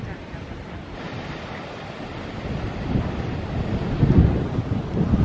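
Wind buffeting the microphone over the wash of surf breaking on rocks below, the gusts growing stronger in the second half.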